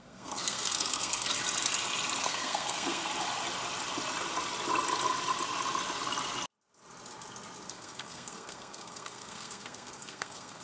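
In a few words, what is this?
water tap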